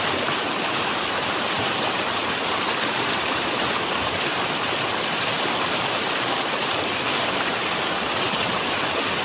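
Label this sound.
creek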